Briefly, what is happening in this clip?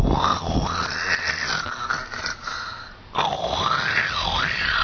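A person snoring loudly.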